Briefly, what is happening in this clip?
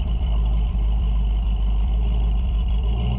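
Exhaust note of a 1976 Ford F350's stock 460 V8 breathing through Hedman headers and a dual 2-1/2-inch exhaust with Thrush Welded Series mufflers, heard from beneath the truck as it drives.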